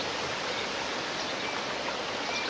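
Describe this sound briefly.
Forest ambience: a steady rushing noise that slowly grows louder.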